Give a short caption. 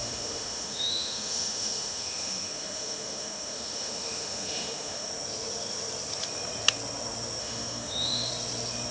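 Steady high-pitched drone of an insect chorus.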